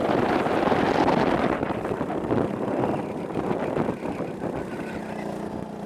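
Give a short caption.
Go-kart engine running hard at speed, heard from the driver's seat, its pitch climbing again and again as the kart accelerates out of the corners.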